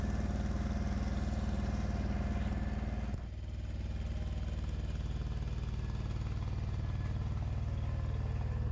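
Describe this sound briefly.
John Deere 317 garden tractor's engine running steadily as the tractor is driven.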